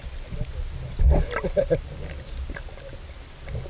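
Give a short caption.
A GoPro camera going under the water of a spring.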